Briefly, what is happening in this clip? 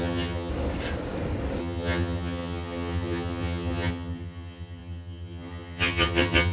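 Red clay bricks clinking and knocking against one another as they are handled and lifted from a stack, with scraping and rubbing between.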